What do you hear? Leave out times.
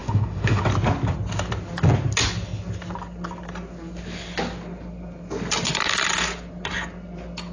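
Scattered light clicks and taps.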